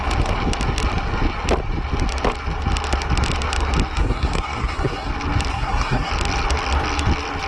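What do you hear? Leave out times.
Wind buffeting the microphone of an action camera riding on a fixed-gear track bike at racing speed, a steady heavy rumble with tyre and road noise beneath it.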